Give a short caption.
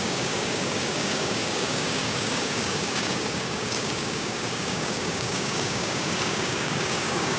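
Whitewater of a mountain river in spring, rushing over rocks: a steady noise of running water that grows gradually louder.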